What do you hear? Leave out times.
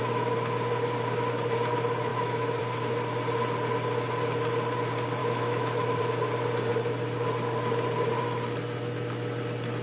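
Atlas 618 bench lathe running steadily, its motor and belt drive humming, while a ball-turning attachment is swung by hand to cut the spinning workpiece.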